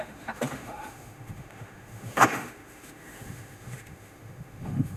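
Fired bricks clinking and knocking against each other as they are stacked by hand onto wooden hand barrows. A few separate sharp clinks, the loudest about two seconds in and another near the end.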